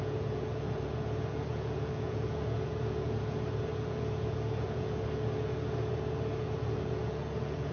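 Steady low mechanical hum with a thin constant tone above it, like an appliance or air conditioner running in the room.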